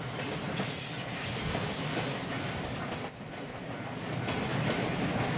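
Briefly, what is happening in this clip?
Container wagons of a long freight train rolling past on a curve: steel wheels on rail making a steady rumble with clacks, and thin high flange squeal from the curve. The level swells and eases as the wagons go by.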